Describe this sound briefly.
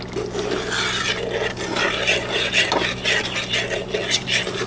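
A spoon scraping thick gravy out of a skillet and into an enamel roasting pan, with metal rubbing and clinking against the pans.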